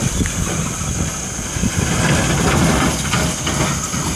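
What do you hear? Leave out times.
Wind buffeting the microphone.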